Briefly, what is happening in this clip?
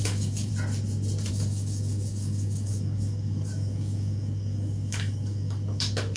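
A few scattered sharp clicks and crinkles as a metal teaspoon is dug into and scraped against an opened sachet of instant yeast, over a low steady hum.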